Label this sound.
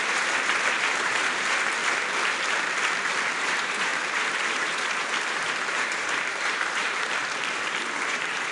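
audience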